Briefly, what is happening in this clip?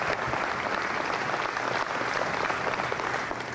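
Audience applauding.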